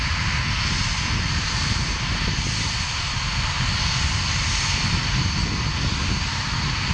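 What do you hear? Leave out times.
Dassault Mirage 2000's single SNECMA M53 turbofan running at taxi power as the two-seat jet rolls past: a steady jet engine noise with a constant high whine over it.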